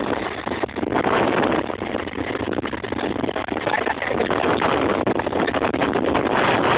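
Bajaj Pulsar 220 motorcycle engine running under heavy wind buffeting on the microphone.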